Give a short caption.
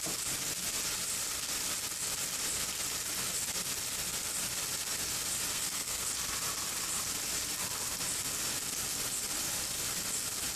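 Masala-coated catla fish slices shallow-frying in oil on a flat griddle: a steady sizzle with small crackles scattered through it.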